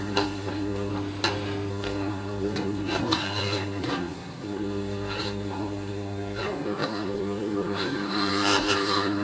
Lörick, Düsseldorf, Deutschland - Düsseldorf, Wevelinghoferstr, kybernetic op art objects
The sound of kybernetic op art objects of the private collection of Lutz Dresen. Here no.05 a metal needle on a string attached to a wooden board with an electro magnetic motor inside.
soundmap nrw - topographic field recordings, social ambiences and art places